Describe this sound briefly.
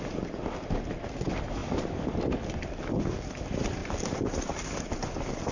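Wind buffeting the microphone, with irregular bumps and rattles from riding over a rough forest trail.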